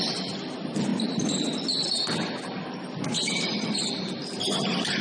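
Basketball shoes squeaking on the court in several short high squeals, with a few knocks of the ball bouncing.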